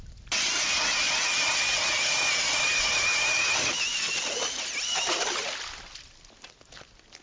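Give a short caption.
Cordless drill driving an ice auger through river ice.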